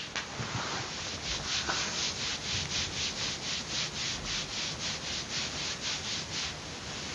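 A hand rubbing back and forth over clothing during a hug, an even rhythm of about three to four strokes a second, after a couple of sharp rustles at the start.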